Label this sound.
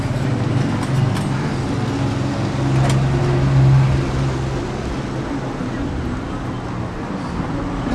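machine hum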